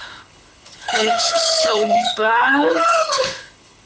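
A cat meowing: two long meows of about a second each, the second wavering in pitch.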